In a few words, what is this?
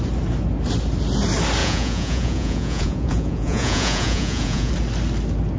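leaf rake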